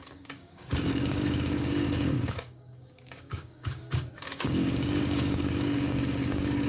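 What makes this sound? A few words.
brush cutter engine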